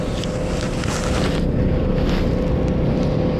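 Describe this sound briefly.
A steady low rumble with a constant hum from a running motor, likely a boat engine, with a few faint clicks over it.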